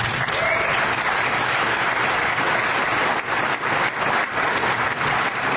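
Audience applauding: many people clapping, starting suddenly and holding steady.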